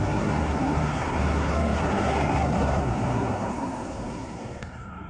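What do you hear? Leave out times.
XAG agricultural spray drone's rotors running in a steady multi-tone hum with rushing propeller wash as it comes down to land, loudest just before touchdown.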